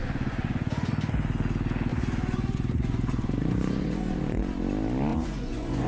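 KTM 450 EXC-F's single-cylinder four-stroke engine running hard at steady revs, then revved up and down several times in the second half as the bike turns and slides on snow.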